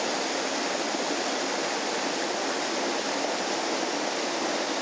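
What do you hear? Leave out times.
Waterfall.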